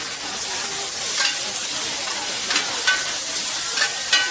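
Food sizzling as it is stir-fried over high heat, with a steady hiss. A metal utensil clinks against the wok about six times, each clink ringing briefly.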